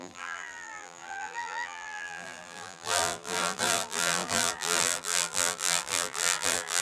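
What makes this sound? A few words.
electric drill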